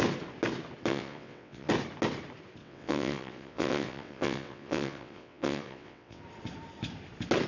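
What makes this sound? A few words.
fireworks cake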